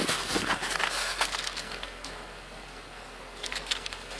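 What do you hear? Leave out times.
Clear plastic container crinkling and crackling as it is handled close to the microphone, in two stretches of dense crackles.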